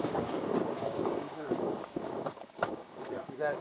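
Indistinct men's speech for the first couple of seconds, then a few sharp clicks, the clearest one about three seconds in.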